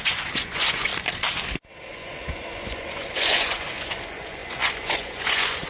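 Footsteps rustling and crackling through dry fallen leaves and grass in short, irregular steps. The sound drops out briefly about two seconds in.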